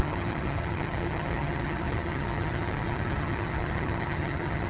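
Corn combine harvester's engine running at a steady speed, a constant low drone with a steady hum and no change in pitch.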